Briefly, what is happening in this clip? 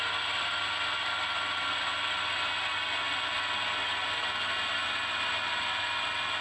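Dynamic balancing machine spinning a Ducati M900 flywheel for a balance measurement. The steady mechanical whine is made of several tones; it slowly falls in pitch and fades a little.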